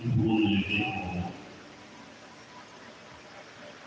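A man's voice speaking into a hand-held microphone for about the first second and a half. Then he pauses, leaving only a steady low background noise of the room.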